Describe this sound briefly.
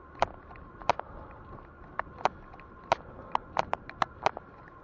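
E-bike riding along a road.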